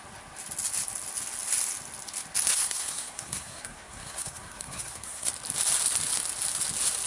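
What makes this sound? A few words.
fabric rustling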